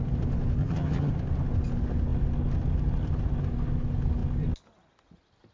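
Vehicle cabin noise while driving on a gravel road: a steady low engine and tyre rumble with a constant hum. It cuts off suddenly about four and a half seconds in, leaving only faint outdoor quiet.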